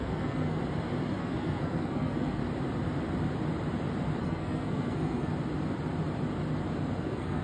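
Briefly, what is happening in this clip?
Fire apparatus diesel engines idling steadily, a continuous low rumble, as the rigs are run up for their morning check. Two faint clicks come late on.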